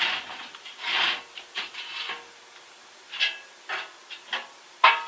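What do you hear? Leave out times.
Irregular metal clanks and knocks from a welded steel-tube frame being handled and knocked about, some clanks ringing briefly.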